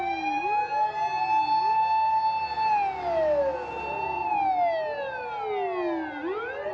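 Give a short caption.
Sirens of several Japanese fire engines wailing together, out of step with one another. Each siren falls steadily in pitch.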